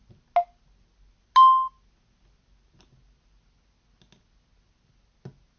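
A few sharp clicks in an otherwise quiet room: one at the start, one about half a second in, and the loudest about one and a half seconds in, each with a brief ringing tone. Faint ticks follow later.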